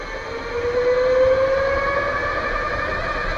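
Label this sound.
go-kart motor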